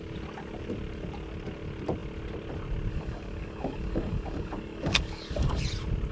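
Steady low rumble of wind and water around a small fishing boat, with a single sharp click about four and a half seconds in.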